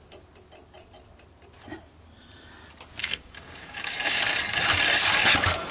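Stationary petrol engine being started: a few light clicks and a sharper knock, then about three and a half seconds in it catches and runs with a loud, rapid clatter.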